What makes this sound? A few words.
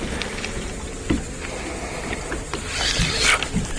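water lapping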